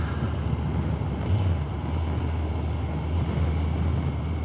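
Honda CBR1100XX Blackbird's inline-four engine running steadily under way, a low hum under wind rush, muffled by a noise-cancelling helmet-camera microphone.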